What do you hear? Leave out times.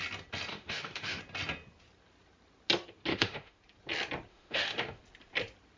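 Socket ratchet wrench clicking as it drives a bolt into a wall stud.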